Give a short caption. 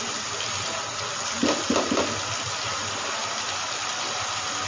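Kofta masala simmering and sizzling in oil in a pot, a steady bubbling hiss, as the masala fries down until the oil separates.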